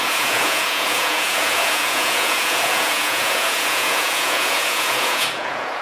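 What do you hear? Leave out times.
Siemens iSensoric WM12N2K7GR front-loading washing machine mid-cycle.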